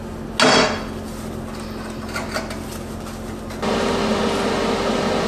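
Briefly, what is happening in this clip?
A few clanks and knocks of a steel sheet being fitted against angle iron on a steel table.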